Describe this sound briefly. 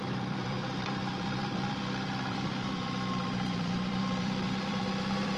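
JCB 3DX backhoe loader's diesel engine running under working load while the machine drives and handles sand with its front loader bucket. The engine note rises and falls several times as it is revved and eased off.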